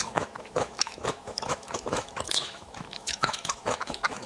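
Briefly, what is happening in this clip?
Close-miked eating sounds of raw shrimp: a dense, irregular crackle of shells being cracked and peeled by hand and chewed, with a couple of longer, louder wet sucking sounds.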